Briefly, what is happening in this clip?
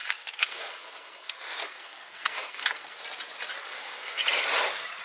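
1/8-scale HoBao Hyper 7 electric buggy running on a loose dirt track.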